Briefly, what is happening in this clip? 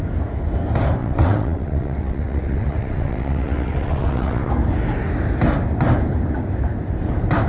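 Freight train cars rolling past close by: a steady rumble of steel wheels on the rails.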